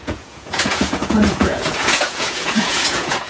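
Crackly rustling of something being handled, starting about half a second in and continuing.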